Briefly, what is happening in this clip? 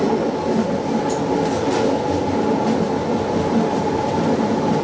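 Appenzeller Bahnen metre-gauge electric train running steadily along the line, heard from the driver's cab.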